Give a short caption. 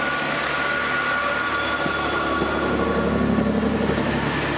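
Class 165 diesel multiple unit pulling away, its underfloor diesel engines running loud under power.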